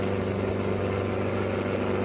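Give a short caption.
Tractor diesel engine running at a steady, unchanging speed, pulling a harrow.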